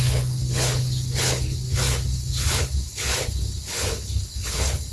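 Dry uncooked rice rustling and sliding over a metal tray as hands sweep through it to pick it clean, in a steady run of soft swishes about three a second. A low hum underneath fades out about three seconds in.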